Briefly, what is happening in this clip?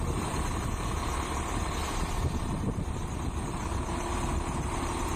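Scania V8 truck engine running steadily, a constant low rumble with road or mechanical noise over it.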